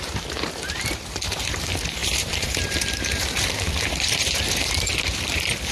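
A herd of goats walking over loose stones: many hooves clicking and clattering on rock. A few faint, short, rising whistles come through now and then.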